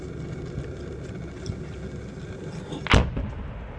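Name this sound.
explosion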